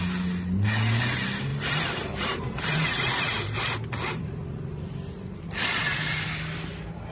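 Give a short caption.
Electric drill boring out a stripped bolt in a motorcycle front fork leg, the bit grinding into the metal.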